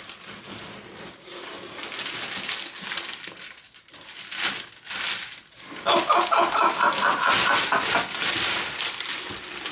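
Clear plastic bag crinkling as a puppet is pulled out of it. About two-thirds of the way through, a man laughs in quick, rhythmic pulses for a few seconds; this is the loudest part.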